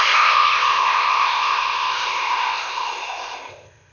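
A crowd cheering, a short burst of many voices that starts at once, holds for about three seconds and then fades out.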